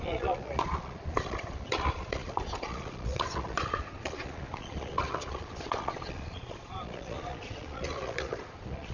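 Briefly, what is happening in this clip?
Pickleball paddles striking a hard plastic ball during singles rallies: sharp, hollow pocks at irregular intervals, with voices in the background.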